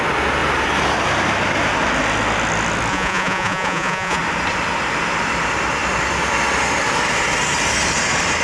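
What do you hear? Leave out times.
City street traffic: cars running along the street in a steady wash of engine and tyre noise.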